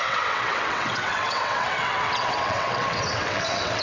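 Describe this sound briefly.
Basketball game sounds in a large gym: the ball bouncing on the hardwood court as players dribble, under a constant hubbub of players' and spectators' voices.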